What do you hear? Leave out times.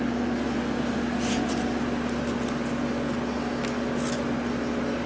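Steady low machine hum, such as a fan or heater running in the room, with a few short rustles of handling.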